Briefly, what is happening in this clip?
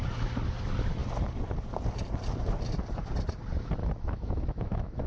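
Van driving over rough lake ice: a steady rumble of engine and tyres on the ice, with wind buffeting the microphone held outside the vehicle.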